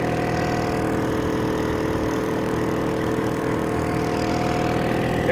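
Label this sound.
generator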